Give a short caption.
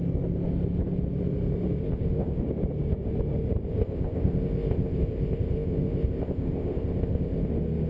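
Ducati 900SS FE's air-cooled V-twin engine running steadily at cruising revs on the move.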